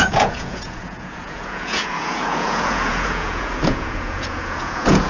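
Scrap metal knocking as it is shoved into a minivan's cargo area, then a car passing on the road and two sharp thuds as the rear hatch is shut, the second one the loudest, near the end.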